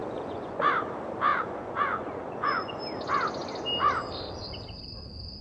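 A bird calling six times in a row, one call about every two-thirds of a second, each rising and falling in pitch, over a faint outdoor hiss. A thin, high, steady tone comes in after the calls stop.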